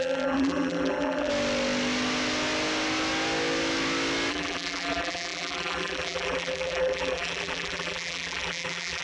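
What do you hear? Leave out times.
Infiniti G35's 3.5-litre V6 revving hard on a chassis dyno, very loud.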